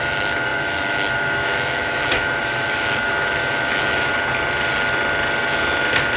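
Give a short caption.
Electrical laboratory machinery: a steady humming generator with a high whine.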